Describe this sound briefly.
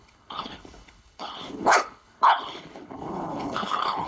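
Puppies barking at a plush toy in short, sharp barks, about a dozen at uneven intervals.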